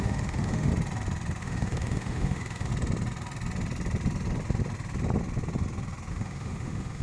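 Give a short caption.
Small boat engine running steadily as the boat crosses the flooded river, over a constant low rumble.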